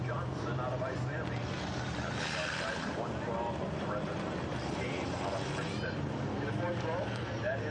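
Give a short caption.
Hornet-class dirt-track race cars, small four-cylinder front-wheel-drive compacts, running at low pace in a lineup parade lap. Their engines make a steady low drone, and a public-address announcer's voice carries over it.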